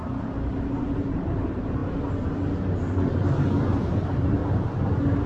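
Tour boat's engine running with a steady low hum, growing a little louder about halfway through.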